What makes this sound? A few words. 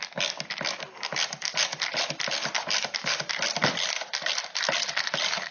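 screwdriver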